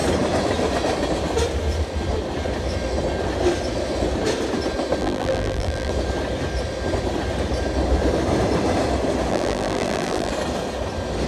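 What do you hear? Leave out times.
Freight train of tank cars and covered hopper cars rolling past close by: a steady, loud rumble of steel wheels on the rails, with scattered clicks and knocks as the wheels pass over the track.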